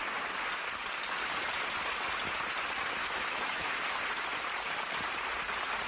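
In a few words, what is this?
audience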